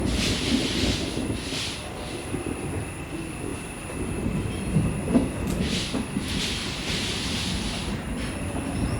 桃米里水上巷3-3號, 埔里鎮 - Thunder sound
Thunder and rain, Play majiang, Sound of insects, Dogs barking
Zoom H2n MS+XY
Nantou County, Puli Township, 水上巷, 4 May 2016, ~16:00